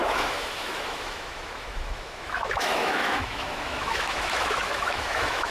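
Orcas surfacing in an open lead in sea ice: water sloshing, with a short loud breathy blow about two and a half seconds in and a fainter one just after the start.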